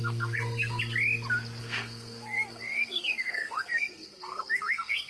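Songbirds chirping in many short, quick rising calls, over a steady high hiss. A low held tone fades out about halfway through.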